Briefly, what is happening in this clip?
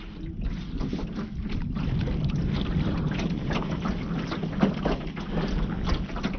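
Wind buffeting the microphone and water splashing and slapping against the hull of a small boat moving across open water.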